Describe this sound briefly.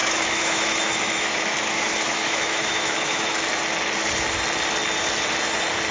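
Greenworks 1600 PSI electric pressure washer running steadily with a foam cannon, its motor and pump humming under the hiss of soap foam spraying out.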